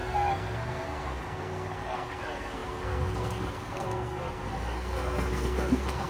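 Jeep Wrangler engine running at a low, steady crawl as the Jeep creeps over rocks, a low rumble with a constant hum over it.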